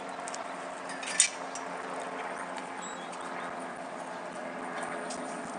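Steady background hum with a single sharp click about a second in.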